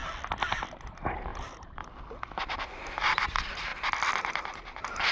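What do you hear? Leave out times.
Spinning reel being cranked to bring in a hooked fish: a run of fine rapid clicks from the reel, mixed with scraping and rubbing of hands on the reel and rod.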